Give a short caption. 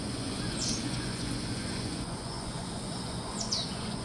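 Garden hose spray nozzle showering water onto potted plants and soil, a steady hiss.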